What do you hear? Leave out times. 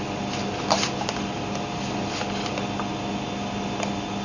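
Scattered sharp computer mouse and keyboard clicks, about twenty spread irregularly, over a steady electrical hum from the recording setup.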